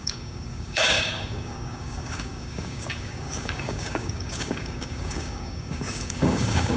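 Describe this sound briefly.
Steel tooling being handled at the punch station of an Edwards 60-ton ironworker: a string of irregular metal clanks, knocks and wrench clicks as the punch and die are changed.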